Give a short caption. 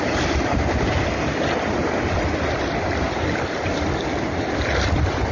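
Steady rush of river water flowing over a shallow riffle, with wind buffeting the microphone in a couple of low thumps.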